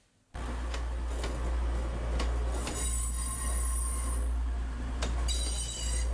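A moving vehicle's steady low rumble, starting suddenly about half a second in, with high-pitched squeals coming and going over it and a few sharp clicks.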